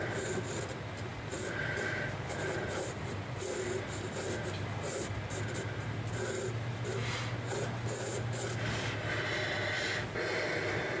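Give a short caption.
Pencil sketching on sketchbook paper: many short, irregular scratchy strokes in quick runs, with brief pauses between them.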